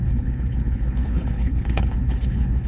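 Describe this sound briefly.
Steady low hum of a car idling with the air conditioning running, heard inside the cabin. Scattered light clicks and rustles of a plastic fork and cardboard box being handled.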